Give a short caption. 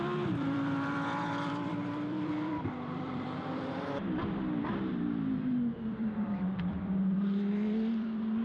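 Audi R8 LMS race cars' 5.2-litre V10 engines going by at speed over several passes. The pitch climbs through the gears with a sharp drop at each upshift, and falls away in slower glides as the cars slow for corners.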